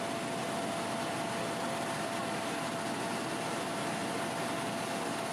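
Pierce fire engine's engine running steadily close by: a loud, even, unbroken noise with a thin steady whine in it.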